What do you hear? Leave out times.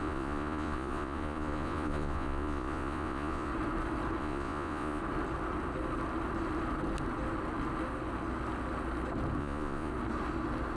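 Steady road noise of a car being driven, with tyre and engine rumble heard from inside the cabin, and a few soft thumps along the way.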